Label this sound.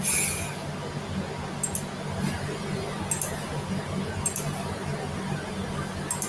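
computer mouse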